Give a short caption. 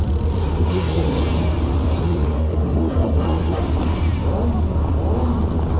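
Car engines running with a steady low rumble, with short rises in engine pitch now and then.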